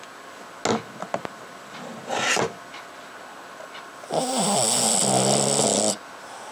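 A flat-faced dog snoring: a shorter rising breath about two seconds in, then a long snore lasting nearly two seconds from about four seconds in, with a low rumble under a hiss. A couple of sharp clicks, at about a second and a half and near the end.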